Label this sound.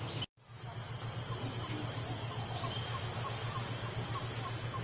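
insects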